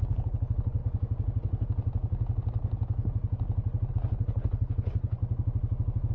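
Honda FourTrax Foreman ATV's single-cylinder four-stroke engine running steadily under way at cruising speed, with a fast, even exhaust beat.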